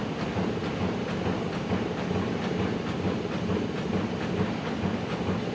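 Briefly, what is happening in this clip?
Amada Vipros 358 King turret punch press running, a rapid, steady clatter of repeated punch strokes.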